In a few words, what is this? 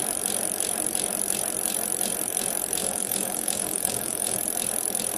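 mechanism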